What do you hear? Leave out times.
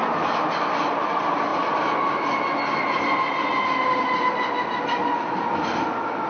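MTR Kwun Tong line M-Train (cars A205/A208) heard from the driving cab while running on the line, with steady running noise.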